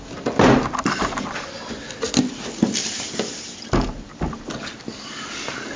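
Wooden cabinet of a vintage Westinghouse tube radio being turned around on a table: a series of knocks and bumps, the loudest just under half a second in, with a brief scrape about two and a half seconds in.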